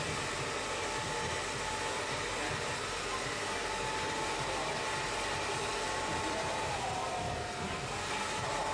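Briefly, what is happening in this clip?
Handheld hair dryer running steadily while drying hair: a constant rush of air with a steady motor whine.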